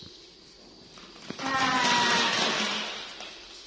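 Plastic ball-pit balls poured from a stainless steel colander into a mesh playpen: a clattering rush that starts about one and a half seconds in, is loudest for about a second, and tails off.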